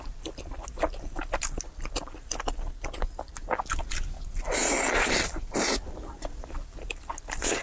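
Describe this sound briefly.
Close-miked eating of saucy fatty beef slices: wet chewing and smacking with many small clicks, broken by several longer, louder slurping sounds as the beef is sucked in.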